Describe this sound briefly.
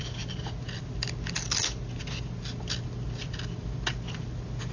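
Stiff chrome trading cards sliding and scraping against each other as a small stack is flipped through by hand: a few short, crisp swishes.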